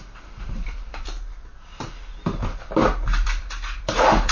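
Trading cards and a cardboard hobby box being handled on a tabletop: light clicks and taps, a sharp knock about three seconds in, then a burst of rustling as the box is grabbed near the end.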